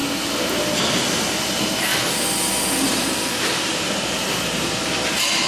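Steady hum and noise of running machinery in a sheet-metal workshop, with short bursts of hiss or clatter about a half, one and a half and five seconds in.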